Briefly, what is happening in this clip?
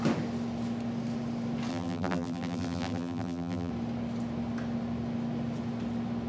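A steady, even-pitched mechanical hum.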